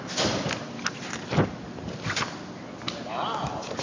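A few thumps and knocks, the loudest about one and a half seconds in, from a council member getting up from a table and walking off, with low voices in the room.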